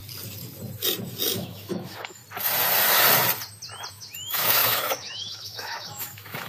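Large metal baking tray scraping and grating as it is dragged out of a brick oven, with two loud scrapes about three and about four and a half seconds in, and short squeaks and a quick rattle in between.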